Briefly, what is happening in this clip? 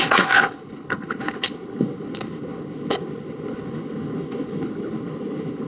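Small metal earrings clinking and rattling against each other and a small plastic dish as they are picked through.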